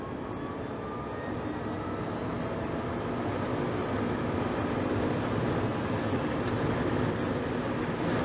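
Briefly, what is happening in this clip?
Rimac Nevera R electric hypercar accelerating hard, heard from inside the cabin.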